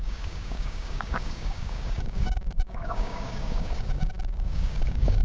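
Muffled underwater noise from a submerged camera: a low rumble of moving water against the housing, with a couple of faint chirps about a second in and a faint brief tone a little past the middle.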